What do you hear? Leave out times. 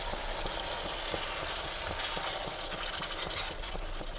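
Vinegar and oil sizzling and crackling in a hot stainless steel kadai of stink bean seeds and spices.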